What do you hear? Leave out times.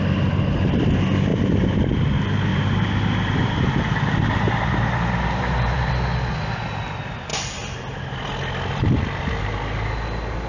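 Caterpillar 3406 turbo diesel of a 1998 International 9300 semi truck running, its engine note shifting in steps.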